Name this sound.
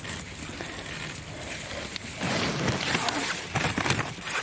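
handling noise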